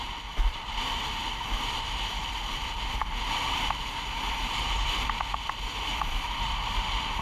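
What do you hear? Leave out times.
Wind on the microphone and water rushing past a windsurf board planing fast through a rough, windy sea.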